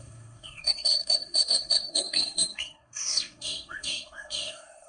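A caged cucak ijo (leafbird) singing loudly: a fast run of about ten sharp, ringing notes, roughly five a second, from about a second in. Then, near the middle, four longer whistled notes, each sliding down in pitch.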